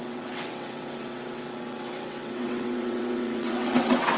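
Electric cabbage slicer (continuous-feed food processor) running with a steady motor hum. About three and a half seconds in, cabbage is pressed through it and shredded, a louder stretch of cutting noise.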